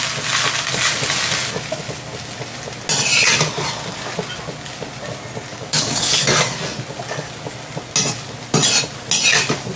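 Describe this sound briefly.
Cooked basmati rice being stirred and tossed in a hot metal kadai with ghee and cumin, with a steady sizzle and scraping of the spatula.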